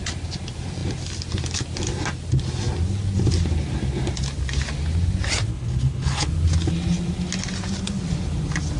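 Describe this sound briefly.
Paper being folded and creased by hand: quiet rustling with scattered crisp crackles and clicks as the folds are pressed flat.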